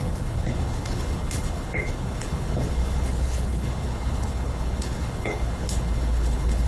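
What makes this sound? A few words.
berries in bowl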